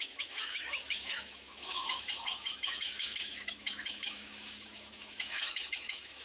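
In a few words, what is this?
cormorant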